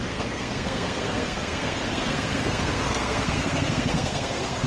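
Motorcycle engine idling close by in stopped traffic, a rapid low pulsing over the steady hum of the surrounding jammed traffic.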